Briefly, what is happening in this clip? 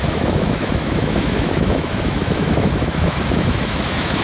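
Ocean surf surging and crashing against dark rock in repeated swells, with foaming water pouring back off the rock ledges. Wind buffets the microphone.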